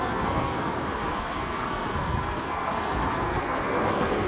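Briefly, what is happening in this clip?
Steady rush of wind on the microphone and churning wake water from a boat moving at speed.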